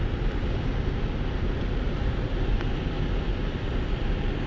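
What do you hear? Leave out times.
Road noise inside a car driving on an unpaved dirt road: a steady low rumble of the engine and the tyres on the rough surface.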